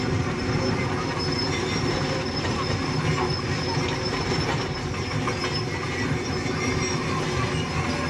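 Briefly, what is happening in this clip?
Tata Hitachi hydraulic excavator's diesel engine and hydraulics running steadily under work, heard from inside the operator's cab, with a thin high whine over the rumble.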